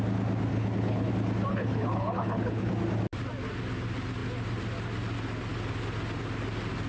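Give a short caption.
A sightseeing cruise boat's engine heard from on board, running with a steady low drone under a wash of water and wind noise.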